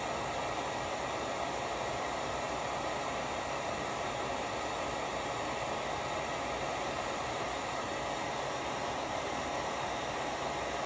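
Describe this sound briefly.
Heat gun running steadily, a constant rush of blown air with a faint steady motor whine, heating the colored pencil layer to blend it into the canvas.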